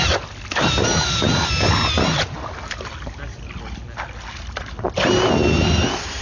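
18-volt cordless drill spinning a 3D-printed PLA propeller on a threaded rod in the water: a motor whine over the churning of the prop. The whine drops away briefly about half a second in, comes back, runs much quieter through the middle, and picks up strongly again about five seconds in.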